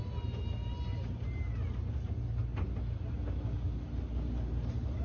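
Small park toy train running along its narrow track, a steady low rumble heard from aboard one of its carriages, with a single sharp click about three seconds in.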